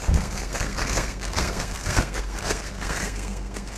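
Plastic packaging crinkling and rustling as it is handled, in a run of irregular crackles.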